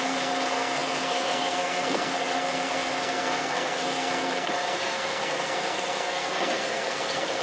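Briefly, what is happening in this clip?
iRobot Roomba robot vacuum running: a steady whir from its vacuum motor and brushes with a constant hum, a lower motor tone that comes and goes, and a few short knocks.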